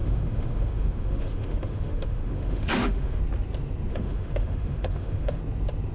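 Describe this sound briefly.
Toyota Camry driving on a snow-covered road, heard from inside the cabin: a loud, steady low rumble of tyres and engine. Light clicks are scattered through it.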